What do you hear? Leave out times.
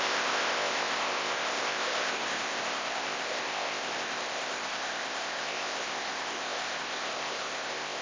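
Whitewater river rapids rushing over rocks: a steady, unbroken roar of water.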